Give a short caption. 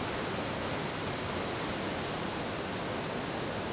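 Steady rush of ocean surf breaking over a reef, with a few brief surges along the way.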